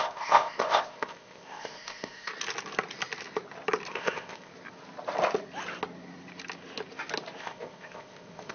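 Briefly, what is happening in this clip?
Dogs eating dry food from plastic puzzle feeders: irregular crunching and clicking as kibble and muzzles knock against the plastic, in uneven clusters.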